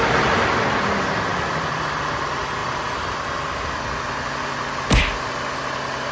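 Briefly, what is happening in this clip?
A 2004 Chevrolet Trailblazer's 4.2-litre Vortec straight-six running with a loud, steady high whine from the worn bearing of its old AC compressor.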